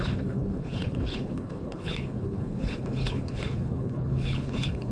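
Shimano Stradic 2500 HG spinning reel being cranked in short, irregular spurts, giving quick clicky whirs about twice a second, over a steady low hum.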